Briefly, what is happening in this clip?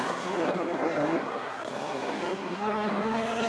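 Sports car engines accelerating and revving hard, the pitch climbing and falling several times.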